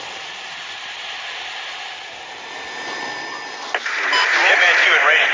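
A steady hum of background noise, then a click about three and a half seconds in and a voice starting over a two-way radio, thin and narrow-sounding.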